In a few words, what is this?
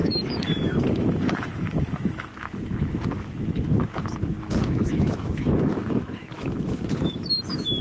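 meadowlark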